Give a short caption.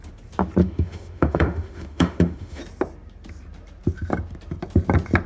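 Hard puzzle pieces being handled and set down on a board, knocking and clattering.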